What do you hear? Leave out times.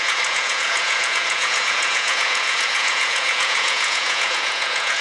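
Contemporary percussion piece played on objects at a table.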